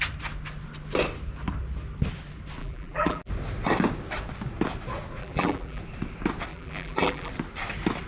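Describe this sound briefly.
Tennis racket strings striking a tennis ball.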